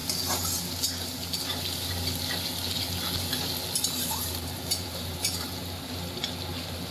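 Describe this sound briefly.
Chopped onions sizzling in hot oil in a metal kadai, stirred with a flat metal spatula that scrapes and clicks against the pan; the onions are being fried until browned.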